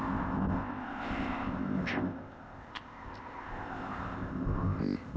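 Steady outdoor rush of wind on the microphone with road noise, swelling and easing. Two light clicks about two and two and a half seconds in, from lug nuts being hand-threaded onto the trailer's wheel studs.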